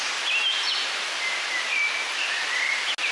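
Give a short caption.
Steady rush of a small mountain river, with birds chirping in short repeated phrases over it.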